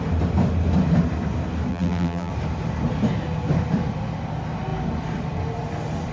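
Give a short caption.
Nagoya Municipal Subway N1000 series train running, heard from inside the passenger car: a steady rumble of wheels on rail with a few clicks over the rail joints, and steady tones from its Mitsubishi IGBT VVVF traction equipment.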